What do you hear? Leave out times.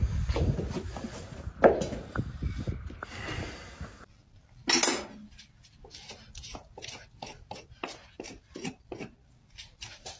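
A farrier's rasp filing a horse's hoof.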